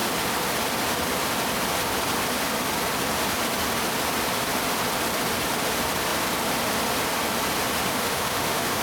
stream, waterfall
Zoom H2n MS+ XY